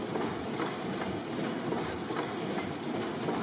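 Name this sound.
gas engine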